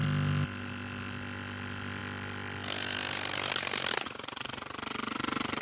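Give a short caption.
Small battery-powered O2 Cool handheld fan running with a steady motor hum and whir.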